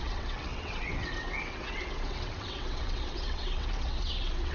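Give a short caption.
Garden water feature pouring in a steady stream onto stone, over a low rumble, with small birds chirping repeatedly in short high notes.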